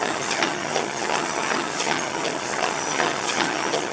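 A 600-horsepower Snow-Holly Worthington reciprocating natural gas engine running slowly, with an even mechanical clacking about twice a second.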